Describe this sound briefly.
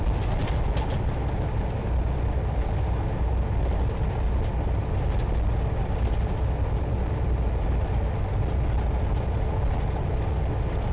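Semi truck's diesel engine and tyre noise heard from inside the cab at highway speed.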